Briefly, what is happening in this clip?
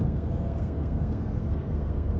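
Vehicle engine running with a steady low road rumble, with a few short knocks.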